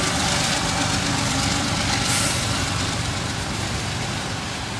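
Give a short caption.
Freight train passing close by.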